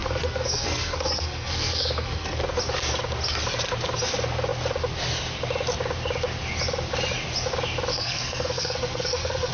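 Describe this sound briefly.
A Central Asian shepherd bitch shifting and scratching in the loose dirt of the den she dug to whelp in: a run of short, irregular scratching and scrabbling sounds.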